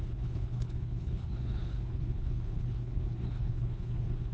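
Steady low background hum of room or ventilation noise, with a faint click about a second in.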